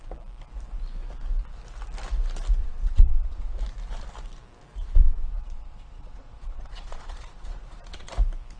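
Hands handling a cardboard hobby box of baseball card packs: rustling and scraping of the packs and box, with several dull thumps. The loudest thumps come a little under three and a half seconds in and near the end.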